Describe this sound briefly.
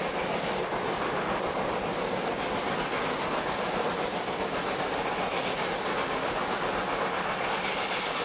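Steam locomotive working, a loud steady rushing noise of the running train.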